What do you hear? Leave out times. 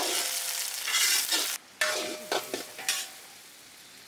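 Shallots, garlic and dried red chillies sizzling in hot sesame oil in a wok, stirred with a metal ladle that scrapes and clinks against the pan.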